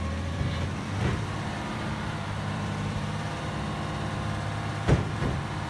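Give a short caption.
Garbage truck diesel engine running steadily while the Labrie Automizer side-loader arm holds a cart up over the hopper, with a few sharp knocks spread through it.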